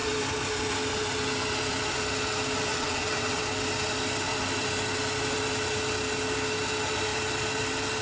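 Ford Mustang GT's 5.0-litre V8 idling steadily on a chassis dyno, an even hum with no revving.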